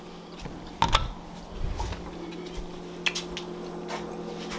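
Household handling noises: a sharp click with a thump about a second in, a short low rumble, then a few light clicks, over a steady low hum.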